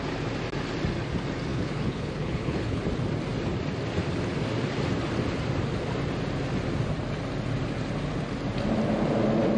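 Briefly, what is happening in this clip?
Motor yacht under way: a steady engine rumble with water rushing along the hull and wind buffeting the microphone.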